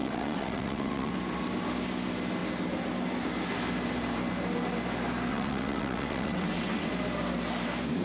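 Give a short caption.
Chevrolet Corvette C5's V8 engine running at low speed, a steady low rumble, as the car creeps forward.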